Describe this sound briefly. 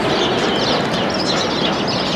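Many small birds chirping busily over a steady background rumble.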